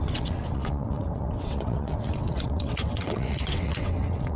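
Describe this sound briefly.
Scattered light metallic clicks and taps of a wrench working on a VTEC oil pressure switch as it is threaded in and snugged down on the VTEC solenoid housing.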